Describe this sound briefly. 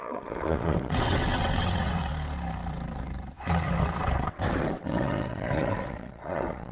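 Tiger roaring over and over.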